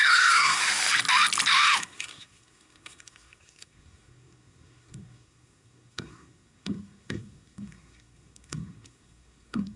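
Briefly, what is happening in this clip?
A latex balloon squeezed and handled, its rubber rubbing and clicking in loud bursts.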